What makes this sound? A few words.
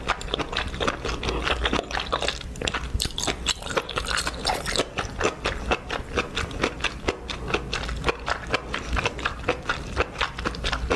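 chewing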